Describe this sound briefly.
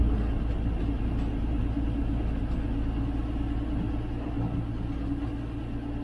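1966 Dodge A100's slant-six engine running as the truck is driven, heard from inside the cab.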